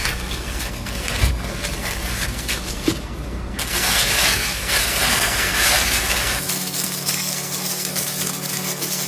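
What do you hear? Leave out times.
Hands in disposable plastic gloves rustling as they handle and press kimbap ingredients and roll the seaweed sheet on a wooden cutting board, with a few light taps.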